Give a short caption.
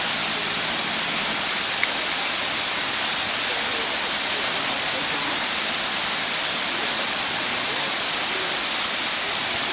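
Steady rushing of running water.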